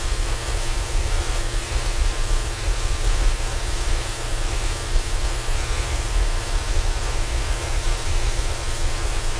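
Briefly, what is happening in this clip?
Steady, loud static hiss that does not change, with no other sound standing out from it.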